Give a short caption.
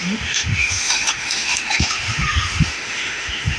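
Scattered light clicks, taps and rustles of hands handling small plastic folding phone stands and a cardboard box.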